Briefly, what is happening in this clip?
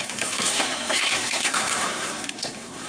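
Plastic electrical connectors and wiring being handled and pushed together by gloved hands: scattered small clicks and rubbing.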